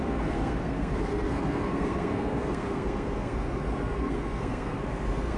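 Madrid Metro train at the far end of an underground station platform: a steady low rumble with faint steady tones over it.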